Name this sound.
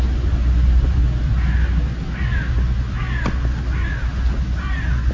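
crow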